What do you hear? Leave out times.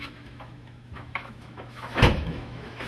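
Handling knocks of a wooden apartment door and a cardboard pizza box.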